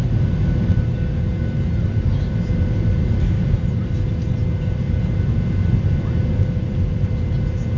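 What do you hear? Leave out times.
Steady low rumble of jet engines and airflow, heard inside the cabin of a Boeing 737 airliner climbing out after takeoff, with a few faint steady hums above it.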